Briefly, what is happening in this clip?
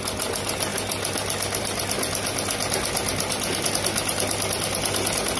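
Black straight-stitch sewing machine stitching fabric in fast, even runs of stitches.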